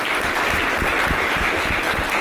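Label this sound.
audience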